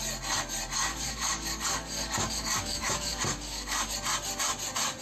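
Kitchen knife chopping fresh dill on a wooden cutting board: quick, even strokes of the blade knocking the board about four times a second, a few of them harder.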